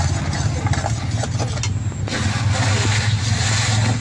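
Flattened rice poured by hand from a bamboo winnowing tray into a wok of hot jaggery syrup: a dry rustling hiss with a few small clicks, growing thicker about halfway through. A steady low engine hum runs under it.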